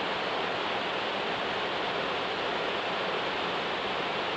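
A small waterfall cascading down rock ledges, giving a steady, even rush of water.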